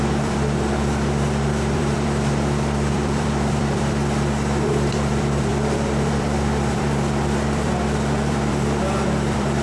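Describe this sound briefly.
A steady low hum made of several constant low tones over an even background noise, unchanging throughout.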